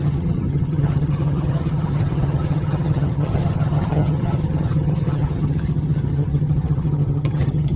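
A small motorcycle's engine running steadily as it is ridden along a rough dirt track, heard close up from the rider's seat.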